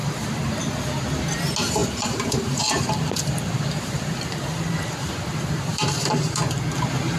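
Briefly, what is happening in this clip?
A metal ladle scrapes and clinks against the inside of an aluminium pot as mutton curry is scooped out and served onto a ceramic plate. The strikes and scrapes come irregularly over a steady low hum.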